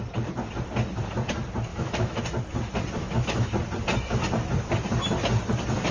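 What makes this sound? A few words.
steam locomotive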